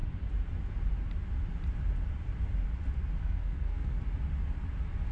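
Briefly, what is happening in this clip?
Indian Pacific passenger train running on the line, a steady low rumble.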